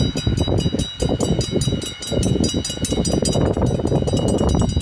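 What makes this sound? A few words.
level crossing bell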